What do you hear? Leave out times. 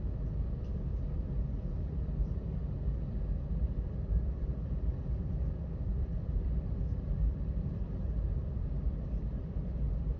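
Jet airliner cabin during taxi: steady low rumble of the engines at idle and the rolling aircraft, heard from a window seat over the wing.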